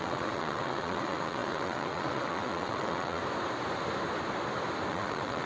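Waterfall: white water cascading down a narrow rocky gorge, a steady, unbroken rush.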